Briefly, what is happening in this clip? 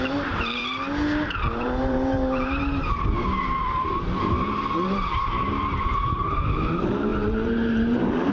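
BMW E36 M3's S50B30 straight-six engine revving up and down repeatedly while the car drifts, tyres squealing.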